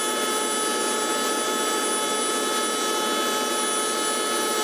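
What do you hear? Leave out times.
High-speed cutter motor of a rose engine lathe whining steadily under a layer of noise as it runs through a cut in the wood.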